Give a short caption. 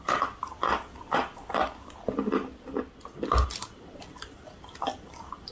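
Close-miked crunching as a person bites and chews pieces of chalk and clay. The crunches come in irregular clusters.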